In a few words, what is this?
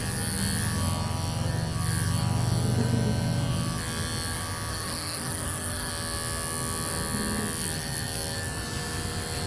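hair clipper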